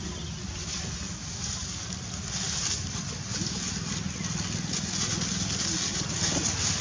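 Dry leaf litter crackling and rustling in quick irregular ticks as the monkeys shift on the ground, more busily in the second half, over a steady low rumble.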